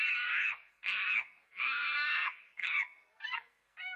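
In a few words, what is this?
chimpanzee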